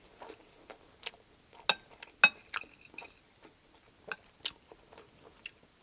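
Close-up chewing of crispy chicken fried rice: soft, wet mouth clicks. About one and a half seconds in, a metal spoon clinks twice against the glass bowl, the second clink ringing briefly as another spoonful is scooped.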